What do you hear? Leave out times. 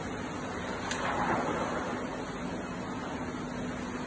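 Floodwater flowing across a factory floor, making a steady rushing noise, with a steady low hum underneath.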